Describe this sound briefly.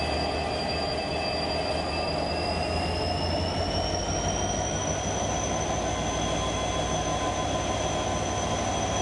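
Renfe Class 334 diesel locomotive hauling a Talgo train.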